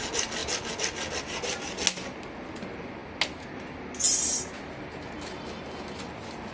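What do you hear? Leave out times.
Small hand saw cutting through a white plastic water pipe: rapid back-and-forth strokes that grow louder.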